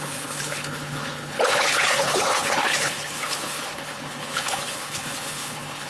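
Hands splashing and sloshing in shallow muddy water among duckweed and grass. The splashing starts sharply about one and a half seconds in and is loudest for about a second and a half, with a few small splashes later.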